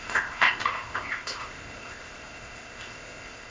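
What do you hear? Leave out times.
A metal spoon clinking and scraping against a small steel bowl while turmeric-and-chilli paste is scraped out into the pan.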